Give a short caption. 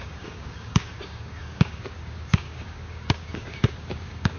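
A soccer ball being juggled on one foot.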